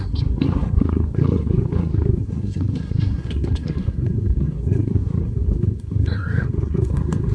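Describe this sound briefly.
Tabby-and-white mother cat purring steadily while nursing her day-old kittens.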